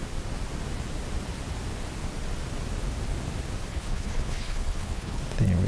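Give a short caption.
Steady hiss of recording noise.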